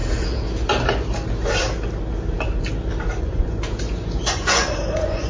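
A meal eaten by hand from metal plates: fingers scraping and scooping rice, with scattered light clinks of the plates, the sharpest about half a second in, and chewing in between.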